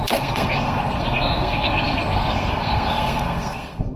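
A compound bow shot and the arrow, a light 418-grain carbon arrow with a Montec M3 broadhead, striking a block of ballistic gel: two sharp cracks about a quarter second apart, then steady outdoor background.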